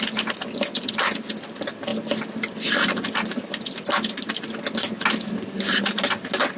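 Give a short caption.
Close-up eating sounds: chewing ramen noodles and vegetables, with a metal spoon clicking and scraping against a ceramic bowl in many short, irregular clinks.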